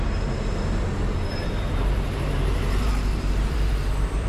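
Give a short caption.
Busy city traffic: double-decker buses and cars running past, a steady low rumble.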